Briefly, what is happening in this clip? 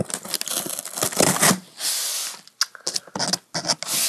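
A small blade cutting open a cardboard shipping box, in irregular scratchy strokes broken by sharp clicks.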